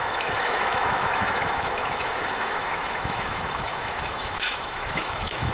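An ice axe swung into waterfall ice: one sharp, short hit about three-quarters of the way through, over a faint steady hiss.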